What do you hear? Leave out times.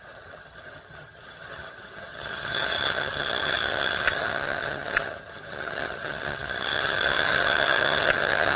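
Skis scraping and hissing over hard-packed, tracked piste snow, with wind rushing over the GoPro's microphone as the skier runs downhill.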